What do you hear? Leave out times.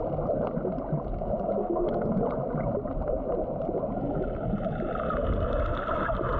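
Muffled underwater water noise picked up by a GoPro camera while snorkeling, a steady churning hush.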